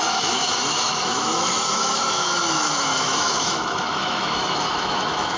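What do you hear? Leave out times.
Chainsaw revving, its engine pitch swinging up and down.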